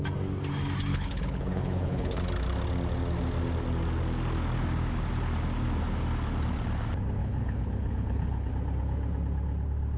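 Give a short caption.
Aviat Husky's freshly overhauled aircraft engine and propeller running at idle just after starting.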